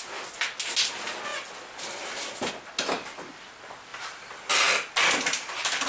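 Irregular scuffs and knocks as the inflatable raft on its PVC pipe dolly is handled and shifted, with a sharp knock about four and a half seconds in.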